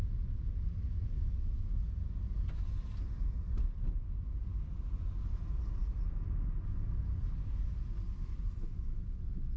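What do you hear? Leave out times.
Steady low rumble of a Suzuki car driving along, its engine and tyre noise heard from inside the cabin.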